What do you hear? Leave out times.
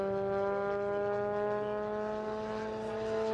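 Electric-powered scale Gee Bee R-2 model racer in flight: its motor and propeller give a steady pitched drone.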